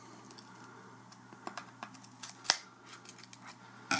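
Hands handling a small cardboard box and a utility knife: a few light clicks, one sharp click a little past halfway, and a short scraping rustle near the end.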